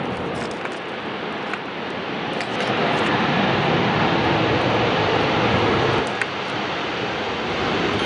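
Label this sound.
jet aircraft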